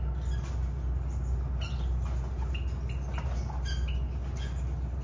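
Lovebirds (Agapornis) chirping and squeaking: many short, high calls in quick, irregular succession, over a steady low hum.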